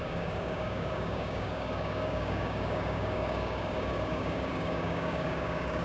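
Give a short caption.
Steady machine hum from a parked Boeing 737 and the ground equipment around it, with several held tones over a low drone.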